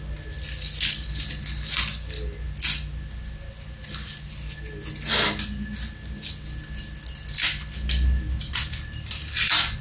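Dry old orchid roots and bits of potting material being picked and torn off by hand, giving faint rustling and a scattering of small sharp snaps, about one every second or so.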